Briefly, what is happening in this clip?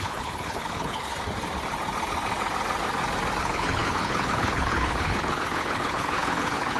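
Case 4490 four-wheel-drive tractor's turbocharged six-cylinder diesel idling steadily.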